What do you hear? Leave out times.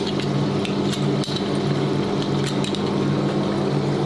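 White bean falafel deep-frying in hot oil in a countertop deep fryer: a steady bubbling sizzle.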